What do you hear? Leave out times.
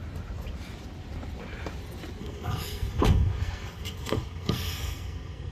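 Pickup truck door handled as someone climbs into the cab.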